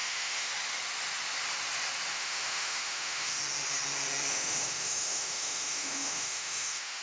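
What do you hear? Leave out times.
Angle grinder with a flap wheel smoothing a stainless steel tube.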